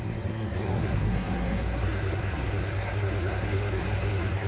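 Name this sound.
crane engine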